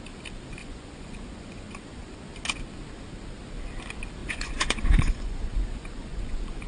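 Clicks of an airsoft revolver being reloaded with shells by hand: faint handling clicks, a sharp click about two and a half seconds in, then a quick run of clicks and a dull knock about five seconds in.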